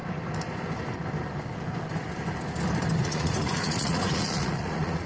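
Engine and road noise of a moving vehicle heard from inside the cabin, a steady low drone, with a brief rise of hiss about four seconds in.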